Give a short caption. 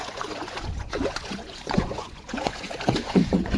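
A hooked red drum splashing at the surface beside a wooden dock during the fight, with irregular knocks and clicks from the Shimano Stradic 2500 spinning reel and rod being worked.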